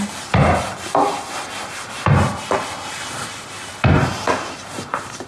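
Hard knocks on wood, mostly in pairs about half a second apart, recurring every second and a half or so.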